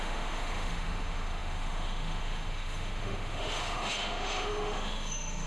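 Hyundai Accent's engine running at low speed as the car rolls slowly forward, a steady low rumble. A short higher-pitched tone joins about three and a half seconds in.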